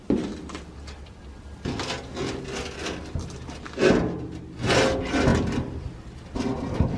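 Heavy rusty steel stump jumper pan of a rotary shredder scraping and knocking against the deck and blade spider as it is turned by hand. The scrapes and clunks come irregularly, several times.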